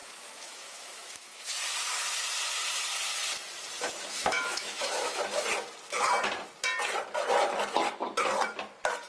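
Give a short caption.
Onion and spice masala frying in an aluminium pot, sizzling while a metal slotted spatula scrapes and clinks against the pot in quick uneven strokes.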